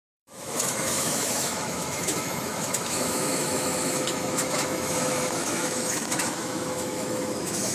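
Steady mechanical running noise and air hiss of garment-finishing machinery, with scattered light clicks and clanks and a faint steady tone in the middle stretch.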